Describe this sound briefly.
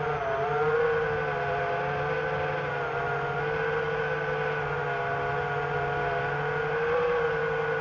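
Multirotor drone's motors and propellers whirring steadily, picked up by the drone's own onboard camera, the pitch wavering slightly as it manoeuvres.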